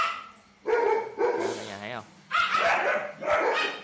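A dog vocalizing in three bursts, the longer two each lasting about a second.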